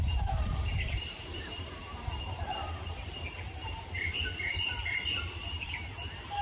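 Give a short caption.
Outdoor ambience of scattered short bird chirps and calls over a steady high-pitched drone.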